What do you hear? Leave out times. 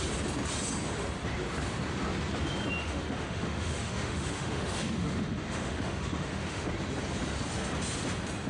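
Covered hopper cars of a potash freight train rolling past steadily: a continuous rumble of steel wheels on rail, with irregular clicks and clacks as the wheels cross rail joints.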